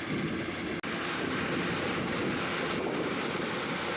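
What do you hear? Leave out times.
Kubota DC105X rice combine harvester running steadily as it cuts and threshes rice: the diesel engine together with the header and threshing machinery. The sound changes character a few times.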